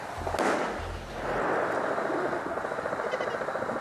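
AK-style airsoft electric rifle firing full-auto bursts, a fast, even mechanical rattle. One sharp, loud crack about half a second in is the loudest sound.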